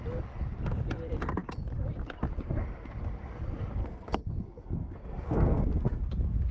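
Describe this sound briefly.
Stunt scooter wheels rolling over concrete, a continuous rumble broken by many sharp clacks and knocks from landings and the scooter's deck and bars.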